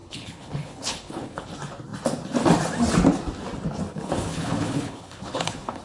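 A large cardboard box being opened by hand: scattered knocks, scrapes and flap sounds from the cardboard, with a loud thump at the very end.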